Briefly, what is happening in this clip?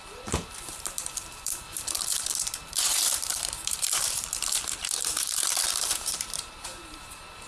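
Two sharp clicks as trading cards are handled.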